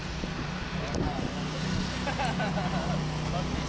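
Indistinct voices of people nearby over a steady low hum, with a brief knock a little over a second in.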